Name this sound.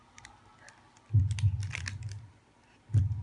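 paper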